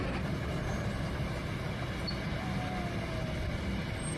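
Kobelco SK200 hydraulic excavator's diesel engine running with a steady low rumble. It drops to a lower, even level about half a second in.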